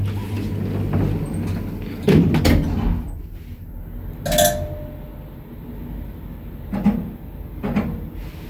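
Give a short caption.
Ayssa passenger lift from 1996: its sliding car doors rumble shut after a floor button is pressed.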